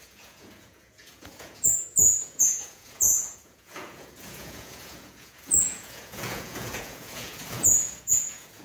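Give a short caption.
Caged songbirds giving short, sharp, high-pitched chirps, about nine scattered irregularly through a low, steady background hum.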